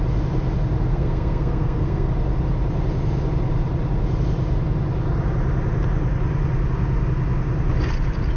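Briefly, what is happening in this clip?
Semi-truck running at road speed.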